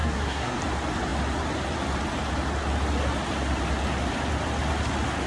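Shallow river flowing over rocks: a steady rushing of water with a low rumble underneath.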